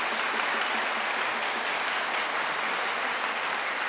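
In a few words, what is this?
audience applause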